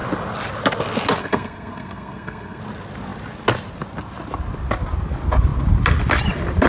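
Skateboard on concrete: sharp clacks of the board and its wheels striking the ground, about seven of them scattered through, with a low rumble of rolling in the second half.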